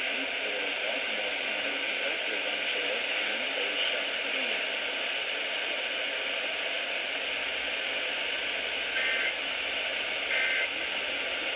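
Midland weather radio on FM giving a steady static hiss, with three short beeps about a second and a half apart near the end as its keys are pressed.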